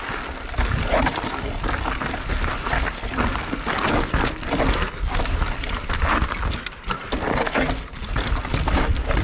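Full-suspension mountain bike descending rocky singletrack: tyres crunching over gravel and stone steps, with a steady run of knocks and rattles from the bike. A low rumble of wind on the microphone runs under it.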